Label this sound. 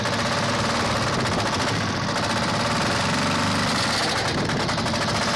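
engine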